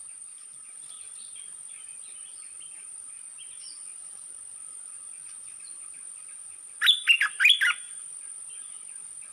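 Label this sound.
bulbul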